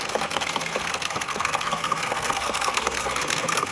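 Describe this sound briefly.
Ice rattling and clinking inside a tall glass mixing jar as a cocktail is churned rapidly with a long stirrer: a fast, continuous clatter.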